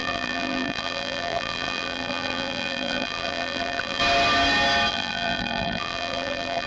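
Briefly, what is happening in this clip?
Three church bells swung full circle on counterweighted wooden yokes in the Spanish volteo style, very loud and close, several ringing tones overlapping.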